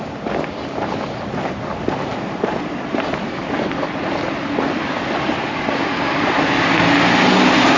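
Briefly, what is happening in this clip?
Footsteps on an asphalt street.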